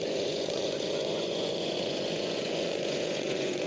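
Engines of a large radio-controlled B-25 Mitchell model running in a steady, even buzzing drone as it taxis on grass.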